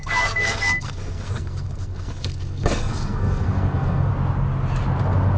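Ferrari 488 GTB's warning chime beeping rapidly at one pitch for about a second and a half, then the driver's door latch clicking open about two and a half seconds in.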